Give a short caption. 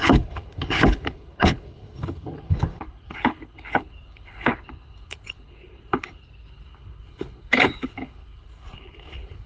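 Chef's knife slicing through a raw peeled potato onto a wooden cutting board.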